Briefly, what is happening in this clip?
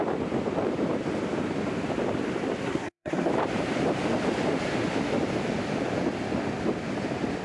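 Ocean surf breaking and washing up onto a sandy beach, a steady rushing with wind buffeting the microphone.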